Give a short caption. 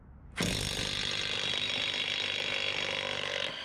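Tenwa half-inch-drive cordless brushless impact wrench hammering on a car wheel's lug nuts in repeated bursts.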